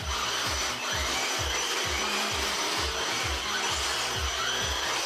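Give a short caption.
Electric motor and drivetrain of a Hot Bodies Cyclone RC drift car whining up and down as it accelerates and slides around on carpet.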